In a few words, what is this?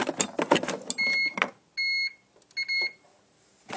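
fire alarm panel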